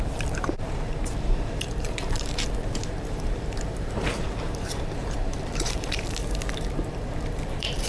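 Close-miked chewing and biting of fried, breaded flounder, with scattered short, sharp, wet mouth clicks. A steady low hum runs underneath.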